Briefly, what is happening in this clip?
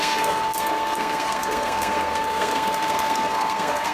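Belt-driven industrial screw oil press running steadily under load, its geared drive and pressing screw giving a constant mechanical clatter with a steady tone.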